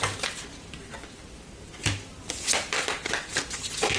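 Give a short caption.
Tarot deck being shuffled by hand: irregular soft flicks and taps of cards sliding and striking each other.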